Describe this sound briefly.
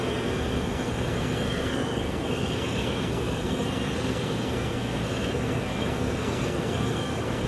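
Distant business-jet turbofan engines running steadily, a continuous rush with a steady high whine.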